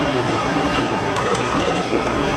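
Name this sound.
reversing alarm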